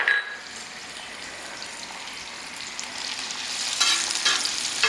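Chopped onions sizzling in hot oil on a flat iron tawa, after a short sharp sound at the very start. The sizzling grows louder, and from about four seconds in a spatula scrapes across the iron as it stirs them.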